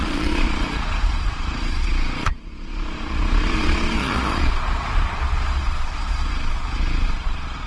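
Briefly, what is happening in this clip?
Dirt bike engine being ridden hard, its note rising and falling again and again as the throttle is opened and closed, over a constant low rumble.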